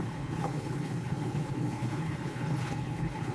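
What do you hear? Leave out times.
A loud steady low drone with a faint constant hum, from the kitchen where the stew is cooking. A metal ladle stirring the stew scrapes and clicks against the steel pot a few times.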